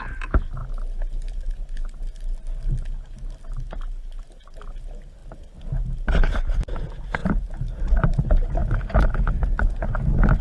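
Underwater rumbling and sloshing of water moving against a speargun-mounted camera while a spearfisher swims up to a speared amberjack, with scattered clicks and knocks. The rumbling is quieter in the first half and grows loud and choppy about six seconds in.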